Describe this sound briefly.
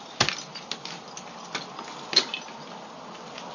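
Ice axe picks and crampon front-points striking the ice of a frozen waterfall.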